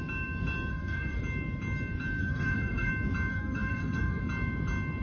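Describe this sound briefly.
Loaded freight cars of a rock train rolling past at a grade crossing: a steady rumble and clatter of wheels on rail.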